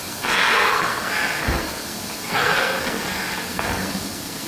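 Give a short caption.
A person breathing hard while exercising.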